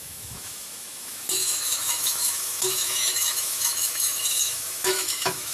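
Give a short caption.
Beef stock and sautéed mushrooms sizzling in a hot stainless steel frying pan as they reduce into a pan sauce.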